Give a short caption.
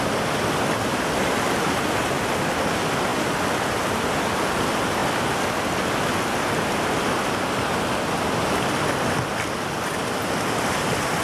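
Whitewater rapids of an artificial canoe slalom channel rushing steadily, a dense, unbroken wash of water noise.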